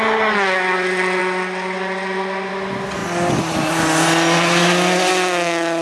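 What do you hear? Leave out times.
Peugeot 208 T16 rally car's turbocharged 1.6-litre four-cylinder engine at race pace, its revs climbing and dropping again and again as the car approaches, passes and takes a tight corner. The sound breaks off and starts afresh a few times.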